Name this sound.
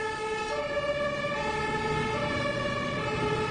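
siren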